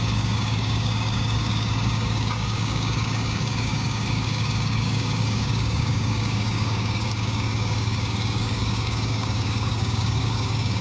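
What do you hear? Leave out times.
Diesel engine propelling a small vehicle-ferry pontoon, running steadily with a low hum, over water churned by its propeller.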